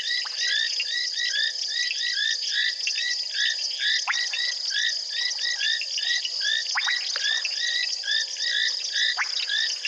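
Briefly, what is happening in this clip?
A dense night chorus of frogs: many short calls repeated rapidly and overlapping at several pitches, with now and then a louder single note, over a steady high drone.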